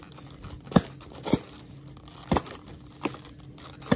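Hands working at a cardboard trading-card box and the foil-wrapped packs inside it, struggling to get it open: crinkling wrappers and cardboard with about six sharp snaps at irregular intervals.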